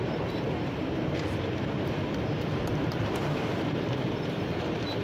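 Steady crowd hubbub of indoor chatter, with a few faint clicks.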